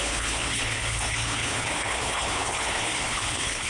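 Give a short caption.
Several jets of a ground-level plaza fountain rising and splashing back down onto wet paving, a steady rush of falling water.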